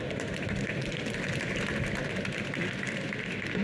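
Light, scattered applause from a small audience: individual hand claps, fairly faint.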